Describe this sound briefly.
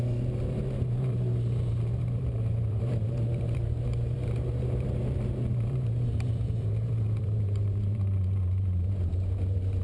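1979 Volkswagen Golf GTI's four-cylinder engine, heard from inside the car, revved up and down in several short blips while creeping forward.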